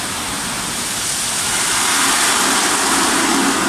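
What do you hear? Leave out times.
Rohé California C45 E2 rollover car wash running over a car: its big rotating brush and water jets make a steady hissing wash of spray and bristles.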